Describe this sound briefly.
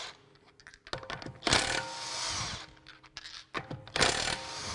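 Craftsman V20 brushless half-inch high-torque impact wrench (CMCF940M1) taking off lug nuts.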